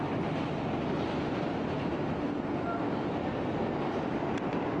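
R160 subway car with Alstom propulsion running along elevated track, heard from inside the car: a steady rumble of wheels and motors, with one brief tick about four and a half seconds in.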